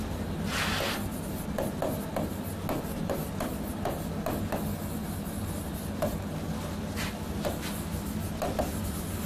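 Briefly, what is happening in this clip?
A pen writing on a board: irregular light taps and short scratchy strokes.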